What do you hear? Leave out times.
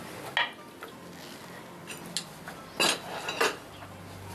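A sharp metal clank.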